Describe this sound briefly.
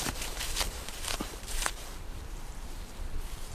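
Wind rumbling on the microphone, with several short rustles and scrapes from gloved hands and a jacket sleeve as a soil-covered find is handled and rubbed.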